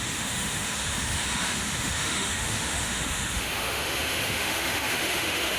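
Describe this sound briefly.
Heavy storm rain and gusting wind make a dense, rumbling rush.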